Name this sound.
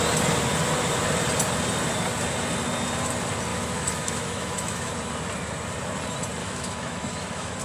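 tractor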